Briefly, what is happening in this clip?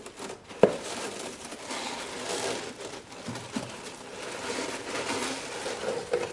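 Crinkling and rustling of brown honeycomb kraft-paper packing being pulled out of a cardboard box.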